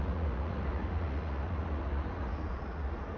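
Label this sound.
wind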